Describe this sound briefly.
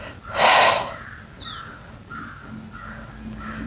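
A puppy snorting with her nose in the snow.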